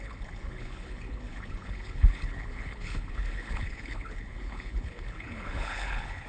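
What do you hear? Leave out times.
Wind buffeting the microphone and choppy water slapping against a sit-on-top kayak as it is paddled.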